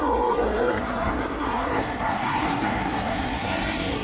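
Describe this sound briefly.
Ferrari F1-75 Formula 1 car's 1.6-litre turbocharged V6 accelerating.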